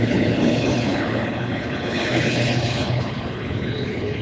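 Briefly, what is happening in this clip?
BNSF double-stack intermodal well cars rolling past: steady rumble and clatter of steel wheels on rail.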